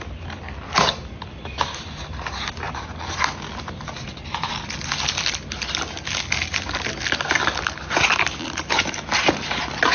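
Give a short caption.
Unboxing handling noise: a cardboard box knocked and slid open.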